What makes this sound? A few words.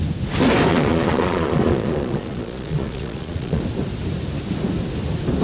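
thunderstorm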